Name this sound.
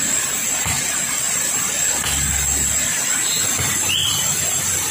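knocking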